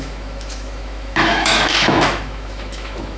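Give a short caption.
Two short bouts of clattering and clinking of hard objects.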